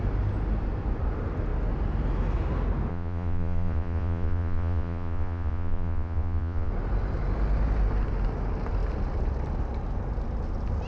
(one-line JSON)
{"title": "Frederiksholms Kanal, København, Denmark - Pedestrians along canal", "date": "2017-03-22 16:47:00", "description": "Pedestrians and cyclists. City murmur.\nPiétons et cylistes. Rumeur de la ville.", "latitude": "55.68", "longitude": "12.58", "altitude": "3", "timezone": "Europe/Copenhagen"}